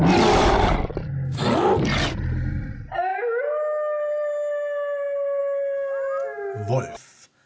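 Loud, rough growling for about three seconds, then one long wolf howl that rises at the start and holds its pitch for about three seconds before breaking off.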